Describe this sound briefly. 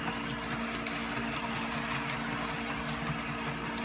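Brass HO-scale 0-4-0 model steam locomotive, freshly cleaned and lubricated, running on the track: a steady whir of its small motor and gears with fine, rapid clicking of wheels on rail.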